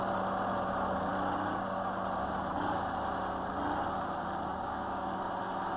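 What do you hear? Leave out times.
Heavy earthmoving machinery, draglines and crawler bulldozers, running steadily as they backfill a pipeline trench.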